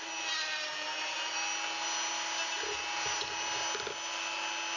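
Small handheld rotary tool with a thin burr bit running at high speed, a steady whine with grinding as it cuts and melts through the plastic supports of a 3D print. A few low knocks of the burr catching come in the middle, and a lump of melted plastic is building up on the burr.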